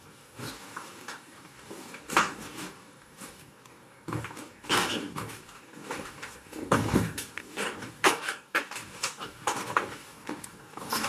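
Irregular knocks, scuffs and clatter of people moving about among debris, with a handful of sharper knocks a second or two apart, in a small, bare room.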